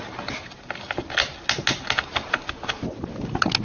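A few scattered light clicks and taps, about half a dozen over four seconds, from hands handling the plastic housing and starter parts of a chainsaw.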